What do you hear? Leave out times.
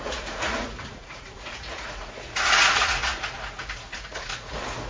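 Kitchen cabinet doors knocking open and shut and things being moved about inside.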